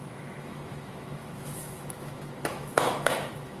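Three short knocks close together about three seconds in, the middle one loudest, over a steady low hum.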